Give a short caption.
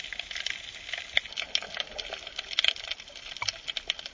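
Underwater ambience heard through the camera housing: a steady hiss thick with constant, irregular crackling clicks, the sound of a shallow rocky reef where snapping shrimp crackle.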